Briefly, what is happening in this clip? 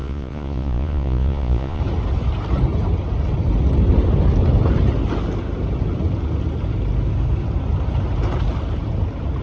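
Fishing boat's engine running with a steady low rumble, mixed with wind and sea noise.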